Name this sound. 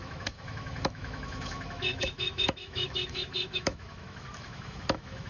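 knife chopping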